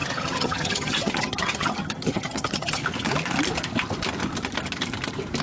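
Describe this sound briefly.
Water splashing and trickling around a wooden canoe being poled through shallow water.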